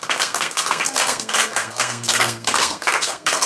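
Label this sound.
hand clapping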